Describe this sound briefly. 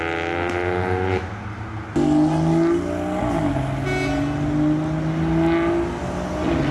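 Modified cars accelerating hard away from a junction one after another. Each engine climbs in pitch and drops back at the gear changes.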